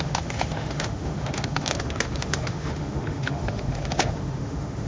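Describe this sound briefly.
Water pouring and splashing out of a tipped plastic fish bag into an enamel basin as goldfish are released, with many short splashes and crackles of the bag. A steady low hum runs underneath.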